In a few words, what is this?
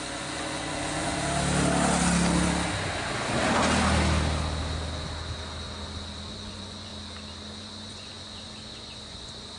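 passing vehicle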